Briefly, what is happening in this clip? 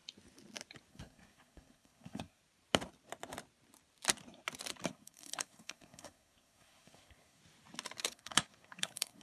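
A cardboard advent calendar being handled and a door pushed and pried open: irregular crackles, clicks and taps of card and plastic tray, coming in dense clusters with short pauses.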